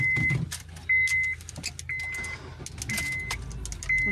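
A car's warning chime beeping steadily, a high tone about half a second long once every second. Underneath is the low hum of the car running, heard from inside the cabin.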